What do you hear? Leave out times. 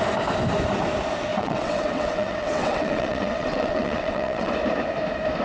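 Kintetsu limited-express electric train running through the station. Its wheels clatter rhythmically over the rail joints under a steady, slightly rising motor whine.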